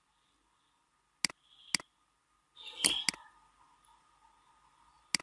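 A few sharp computer mouse clicks at irregular spacing, about five in all, with a close pair a little after the middle, over faint room hiss.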